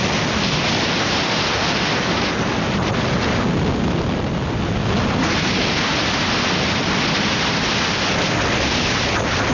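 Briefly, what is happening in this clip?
Continuous loud wind noise buffeting the microphone of a skier schussing fast in a tuck down a groomed slope, mixed with the hiss of skis running over the snow. The rush swells and eases a little through the run but never stops.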